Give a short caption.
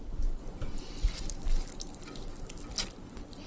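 A few light clicks and soft handling of a spoon against a pot as parboiled rice and roasted noodles are spooned in for steaming.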